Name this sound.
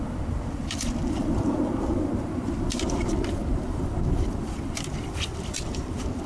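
sparring sticks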